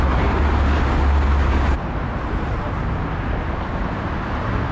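Outdoor city street sound with road traffic noise. A low steady rumble under it stops abruptly about two seconds in, and the traffic sound then continues more quietly.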